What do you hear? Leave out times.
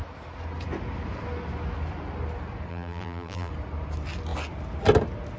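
Ford Fiesta ST hood being opened: a sharp click and low thud as the interior release lever pops the hood latch.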